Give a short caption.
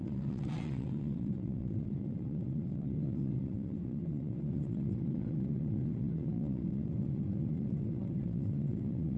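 Steady, loud low rumble of a Boeing 737-800 heard inside the cabin at takeoff.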